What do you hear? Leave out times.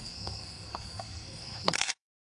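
Night-time rainforest insect chorus: a steady high-pitched trilling drone, with a few small handling clicks.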